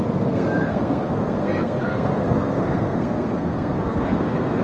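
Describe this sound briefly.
Sea surf breaking and washing up a sandy beach, a steady rushing noise, with wind on the microphone.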